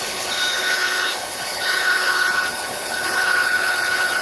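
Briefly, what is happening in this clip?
Electric plunge router running at speed with a steady high whine, its spiral bit cutting into a wooden board and throwing chips, the cutting noise rising and falling slightly as it is guided along the pattern.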